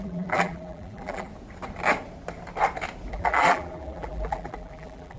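Clear adhesive tape being pulled off its roll as it is wound around a bicycle handlebar: four short pulls, the loudest a little after three and a half seconds in.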